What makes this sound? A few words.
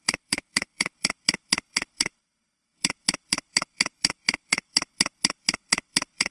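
mouse click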